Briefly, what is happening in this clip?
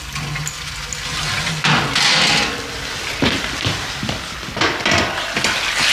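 Crockery clinking and knocking in scattered short strikes, with two stretches of hissing noise.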